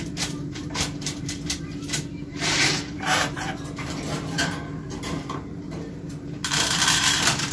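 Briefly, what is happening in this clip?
Hands working at wire and plastic birdcages: irregular clicks, knocks and rattles of the cage parts, with a steady low hum underneath.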